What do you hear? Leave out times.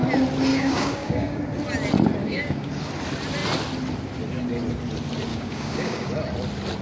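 A motorboat engine humming steadily out on the water.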